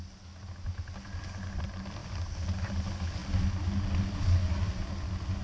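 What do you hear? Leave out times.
Wind buffeting an action camera's microphone: a steady low rumble that swells in gusts.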